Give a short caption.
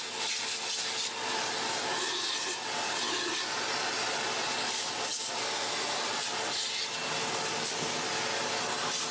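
Vacuum cleaner running steadily at full suction with a steady whine, its wand worked over a Dyson brush roll and cleaner head to suck out trapped fluff. Short knocks and rattles come as the nozzle moves against the plastic.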